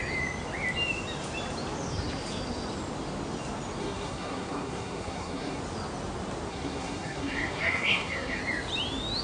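Outdoor ambience: a steady background hiss with small birds singing, a short chirping phrase about half a second in and a busier run of chirps ending in a rising whistle around seven and a half to eight and a half seconds in.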